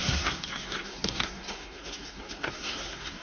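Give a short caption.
Sheets of paper rustling and crackling as they are handled and turned on a desk, with a ballpoint pen writing, over a steady low hum.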